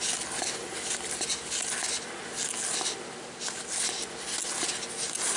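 A stack of Topps Stadium Club baseball cards being thumbed through by hand. Each card slides off the front of the stack with a short, soft papery swish or click, roughly every half second and unevenly spaced.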